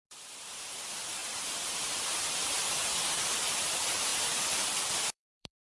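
Television static: an even hiss that grows louder for about five seconds, then cuts off suddenly, followed by a single short click.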